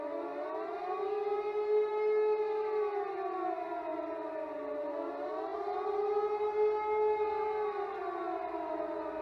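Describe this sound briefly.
Civil defence warning siren sounding its annual test.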